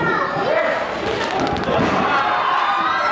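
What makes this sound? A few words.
body slam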